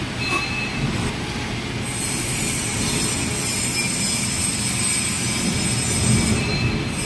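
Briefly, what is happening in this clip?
Large lathe turning a brass bushing while a boring bar cuts an oil groove inside its bore: the machine runs steadily, and a high metallic squeal from the cut comes and goes in stretches.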